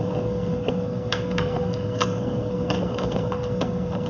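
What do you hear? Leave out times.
Metal spoon clicking and scraping against a clear plate while pomegranate seeds are scooped up, a scatter of sharp clicks.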